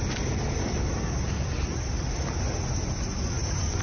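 Steady outdoor ambience: a high, even buzz of insects in the trees over a low rumble of road traffic and wind.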